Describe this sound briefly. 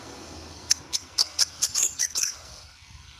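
Crimson sunbird (kolibri sepah raja) calling in full voice, with runs of short, sharp, high-pitched chirps in quick bursts, pausing briefly between runs.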